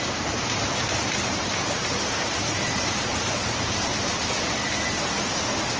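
A steady hiss with a few sharp crackles now and then from a small wood cooking fire burning under a pot.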